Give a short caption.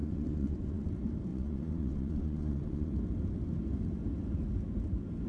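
Steady low rumble of a jet airliner's engines and wheels heard from inside the cabin during the landing rollout, with the wing spoilers deployed.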